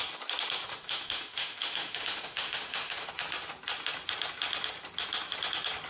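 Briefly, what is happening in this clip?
Typing on a Groma Kolibri Luxus portable manual typewriter: rapid runs of sharp key and typebar clacks, broken by a few short pauses.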